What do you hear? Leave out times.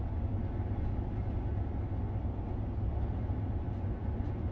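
Interior drone of a Scania OmniLink three-axle bus under way: its biodiesel engine and road noise give a steady low rumble.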